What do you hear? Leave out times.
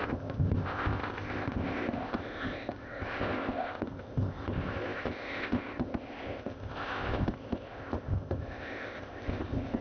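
Fireworks display going off: a dense, continuous run of sharp bangs and crackling from shells bursting in quick succession.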